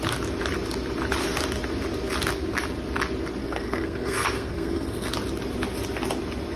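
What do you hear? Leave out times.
A paper sheet crinkling and rustling as hands rub and smooth a vinyl stencil down onto a wooden clock face.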